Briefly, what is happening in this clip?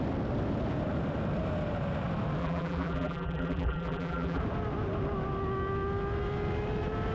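The 3.0-litre BMW V10 of a 2003 Williams FW25 Formula One car heard onboard at speed.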